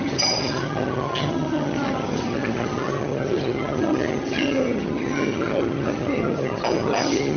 A medieval town giving shelter to bypassers seeking a decent coffee. The quality of the coffee found is highly above their expectations.